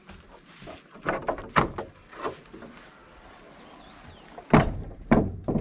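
Old wooden plank door being unlatched and forced open: metal hasp and pin clattering, then several heavy wooden knocks and thuds, the loudest about five seconds in.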